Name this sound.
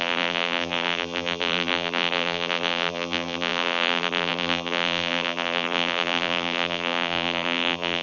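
river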